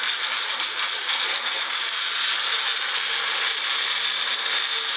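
Countertop blender running steadily, blending cucumber, ginger, lemon, mint, parsley and chia seeds with a little water into a green smoothie.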